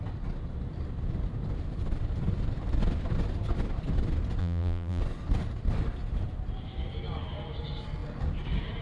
Tram ride, Beograd, Serbia - (332) Shaky tram with surreal announcements
Binaural recording of a really shaky tram ride with unreal speaker announcements
Recorded with Soundman OKM + Iphone7 (with zoom adapter).